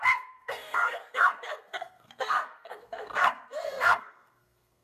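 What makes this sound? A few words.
dog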